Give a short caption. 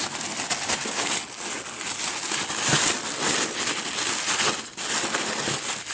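Tissue paper rustling and crinkling as a wrapped package is handled and unwrapped.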